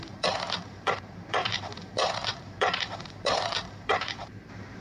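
Footsteps crunching on gravel at a steady walking pace, about one step every two-thirds of a second, stopping near the end.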